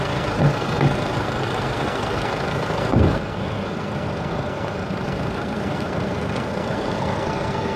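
Nissan Navara ute's engine running steadily as it pulls away towing a boat trailer. There are two small clicks about half a second in, and a car door shuts with a loud thump about two and a half seconds in.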